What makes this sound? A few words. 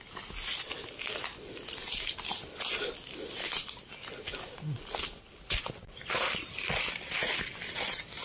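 footsteps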